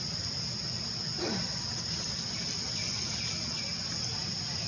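A steady, high-pitched insect chorus. About one and a half seconds in, a brief falling squeak is heard.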